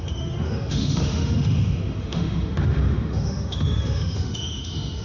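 Basketball game on a gym court: sneakers squeaking repeatedly on the floor and a ball bouncing a few times, with voices in the background.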